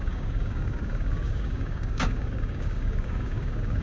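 Road traffic on a busy city street: a steady rumble of passing vehicles, with one sharp click about two seconds in.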